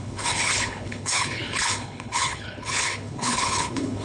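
Aluminium murukku press being handled and assembled, its metal parts scraping and rubbing against each other in a series of short rasps. There is a sharp metallic clink a little under two seconds in.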